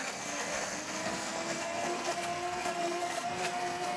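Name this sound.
blender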